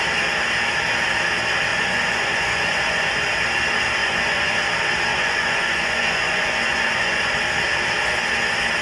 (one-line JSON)
{"title": "SBG, Cami de Vilanova - Molino en funcionamiento", "date": "2011-07-18 17:45:00", "description": "Un viejo molino usado para moler el grano, escuchado a tráves de su propia estructura con micrófonos de contacto. WLD", "latitude": "41.98", "longitude": "2.17", "altitude": "864", "timezone": "Europe/Madrid"}